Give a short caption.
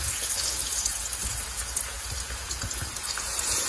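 Breaded kebabs deep-frying in hot oil in an iron karahi.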